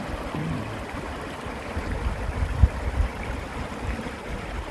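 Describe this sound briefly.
Serpentine River water running and gurgling over a rock ledge in a steady rush.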